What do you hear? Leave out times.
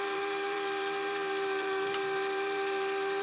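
Air-driven pipe bevelling machine running and cutting a bevel on a steel pipe end, a steady whine over air hiss.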